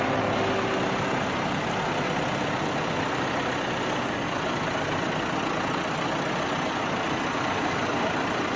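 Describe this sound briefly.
Diesel engines of several large farm tractors running as they drive past one after another, a steady, loud engine noise.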